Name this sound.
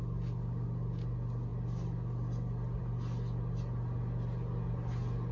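room tone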